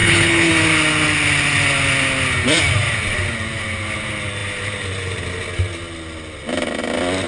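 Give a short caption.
KTM SX 105 two-stroke dirt bike engine heard from the rider's helmet, revving hard through the gears: its pitch climbs again and again, drops when the throttle is shut, and rises with sharp throttle blips.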